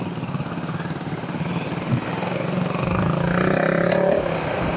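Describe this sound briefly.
Honda Click 125i scooter's single-cylinder engine running under way through a turn, growing steadily louder as it picks up speed.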